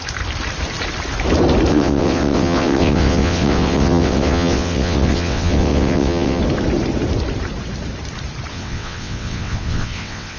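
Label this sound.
thunderstorm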